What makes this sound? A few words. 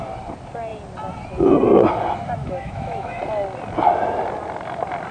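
voices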